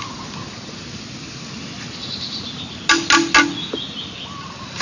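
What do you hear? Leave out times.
A cleaver chopping on a wooden cutting board.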